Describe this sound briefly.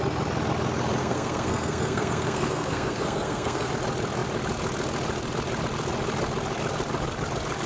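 Class 37 locomotive's English Electric V12 diesel idling.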